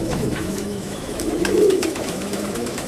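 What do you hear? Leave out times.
A flock of fancy pigeons cooing in a continuous, overlapping murmur, with occasional faint clicks.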